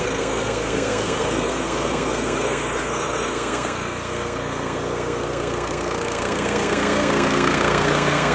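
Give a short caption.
Gas-engine two-stage snowblower running steadily under load while clearing snow, growing louder as it comes closer.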